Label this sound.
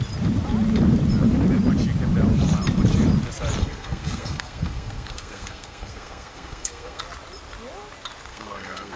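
wind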